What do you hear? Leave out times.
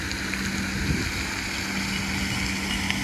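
Outdoor background sound: a steady low hum over an uneven low rumble, with a few faint clicks.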